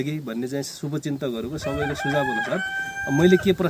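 A rooster crows once, starting about two seconds in and holding a long, steady call for about a second and a half, over a man talking.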